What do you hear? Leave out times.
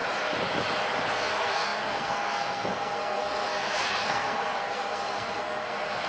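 Airbus A350-900's Rolls-Royce Trent XWB turbofan engines running at low taxi thrust as the airliner rolls slowly. It is a steady jet whine over a broad rush of air, holding an even level.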